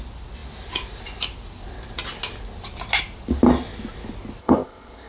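Light clicks and clinks from a backup camera and small metal mounting brackets being handled and set down on a wooden workbench. A few louder knocks come a little after three seconds in and again near the end.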